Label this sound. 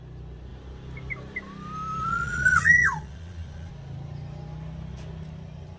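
oriole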